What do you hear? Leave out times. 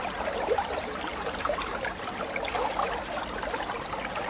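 Water trickling and splashing in fish holding tanks, a steady run of small uneven splashes.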